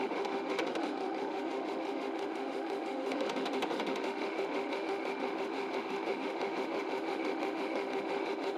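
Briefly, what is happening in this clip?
EverSewn Sparrow 25 computerized sewing machine running steadily, its needle stitching rapidly and evenly as it sews a one-step buttonhole.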